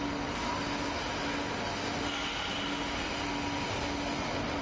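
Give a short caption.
Steady, loud machinery noise in a steel fabrication shop.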